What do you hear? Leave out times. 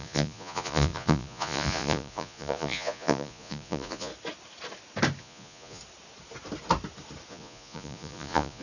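Irregular knocks, clicks and thumps of someone moving about and handling things in the room, rummaging for stored cards.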